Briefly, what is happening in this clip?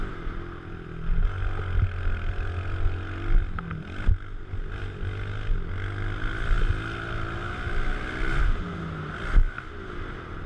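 Kawasaki KLX110 pit bike's four-stroke single-cylinder engine revving as it is ridden round a dirt track, its pitch rising and falling with the throttle over and over.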